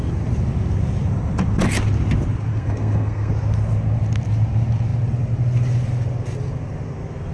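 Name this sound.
vehicle engine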